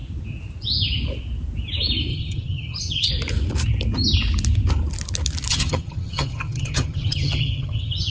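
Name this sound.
songbird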